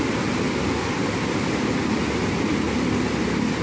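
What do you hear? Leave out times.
Fast, shallow river water rushing steadily over white-water riffles, a constant even rushing noise.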